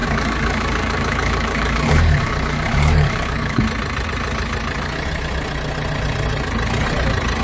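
Car engine idling steadily as the car creeps onto a plastic tube, with two brief low swells in the engine sound and a single sharp click about four seconds in.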